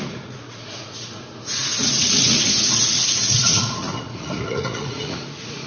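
Kitchen tap running into a sink for about two seconds, starting and stopping abruptly.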